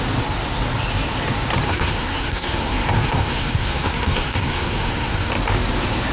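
Computer keyboard being typed on: faint, irregularly spaced key clicks, the loudest about two and a half seconds in.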